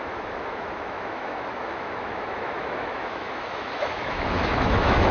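Wind rushing, growing louder about three and a half seconds in as a gust buffets the microphone with a low rumble.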